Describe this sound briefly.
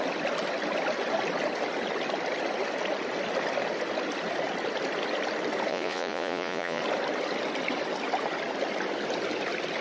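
Stream water running steadily over and through a gold sluice box's riffles and matting.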